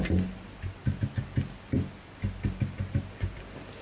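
A stiff brush being jabbed repeatedly onto a metal number plate to stipple on paint and rust: a few sharper taps at the start, then a run of light, uneven taps a few times a second.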